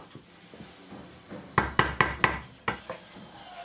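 A pan of puréed tomatoes being stirred as it heats: faint clicks, then a quick run of sharp knocks about two seconds in and a couple more shortly after, from the spoon against the pan and the thick sauce.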